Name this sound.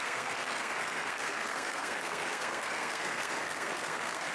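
audience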